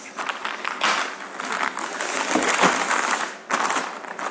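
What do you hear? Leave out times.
Plastic courier mailer bag crinkling and rustling in uneven bursts as it is handled and opened with a knife.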